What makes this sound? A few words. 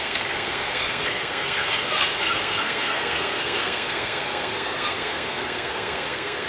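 rushing water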